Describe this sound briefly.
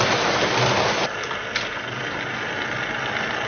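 HO scale model train running on track: a small electric motor whirring and wheels clicking over rail joints.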